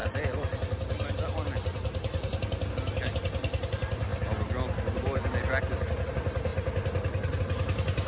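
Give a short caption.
A steady low engine rumble, like a car idling close by, with people talking now and then in the background.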